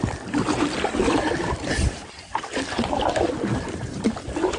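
Canoe paddle strokes: a single-blade paddle dips and pulls through lake water, giving repeated splashes and swishes of water against the blade and the outrigger canoe's hull.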